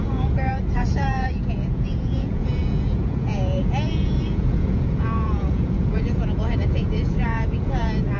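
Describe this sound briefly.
Steady low road and engine rumble inside a moving car's cabin, with a woman's voice over it.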